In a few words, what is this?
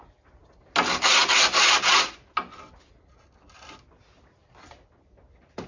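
sandpaper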